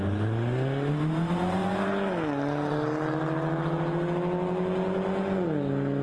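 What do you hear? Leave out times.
Two cars launch side by side and accelerate hard.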